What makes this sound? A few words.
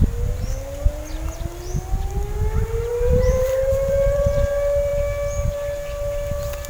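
siren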